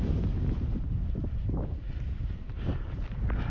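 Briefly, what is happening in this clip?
Wind buffeting the microphone of a skier moving downhill at speed, a steady low rumble, with the skis hissing through fresh snow in short swishes on each turn.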